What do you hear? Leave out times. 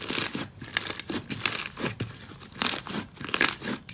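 Hands squeezing and pressing a glossy slime, a dense run of sticky crackles and pops.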